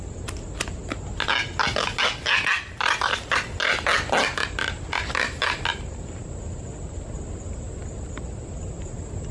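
A white seabird struggling in a coconut crab's grip: a rapid run of harsh, raspy bursts, about four or five a second, for some four seconds, then stopping. After that only a steady faint background hiss with a thin high whine is heard.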